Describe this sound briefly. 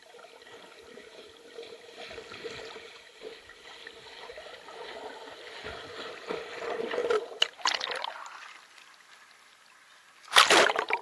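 Creek water heard through an underwater camera: a steady, muffled rushing and gurgling with a faint steady hum. Four loud, short bursts of splashing and bubbles cut through it.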